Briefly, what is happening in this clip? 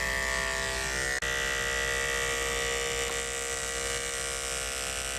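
Andis electric dog-grooming clipper.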